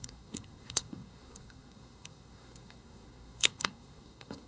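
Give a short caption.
Small plastic lip-tint bottle and its cap handled close to the microphone: scattered sharp clicks and taps.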